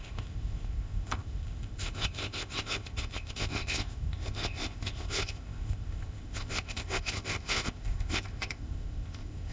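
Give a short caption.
Small hand saw cutting thin wooden branches in quick, uneven strokes.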